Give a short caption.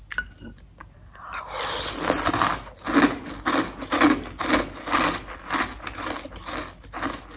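A person chewing chocolate cereal in chocolate milk: steady, rhythmic crunching.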